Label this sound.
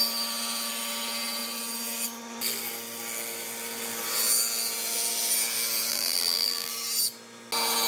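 table saw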